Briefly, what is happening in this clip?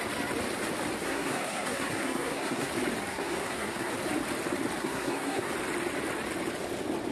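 Water gushing from an irrigation outlet pipe into a concrete channel: a steady rushing and splashing.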